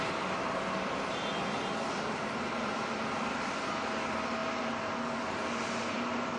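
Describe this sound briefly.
British Airways Boeing 787 jet engines at takeoff power as the airliner rolls down the runway and climbs away: a steady, loud jet roar with slowly rising tones running through it.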